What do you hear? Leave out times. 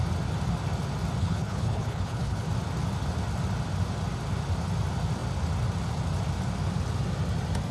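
Steady low background rumble with no distinct events.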